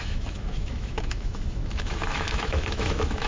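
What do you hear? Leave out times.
Gloved hands squeezing and crumbling gym chalk blocks into a tray of loose chalk powder: a continuous soft, dusty crunching, with louder crunches here and there.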